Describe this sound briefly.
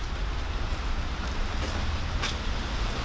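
Steady outdoor rain and wind noise on a handheld microphone: a low rumble under an even hiss.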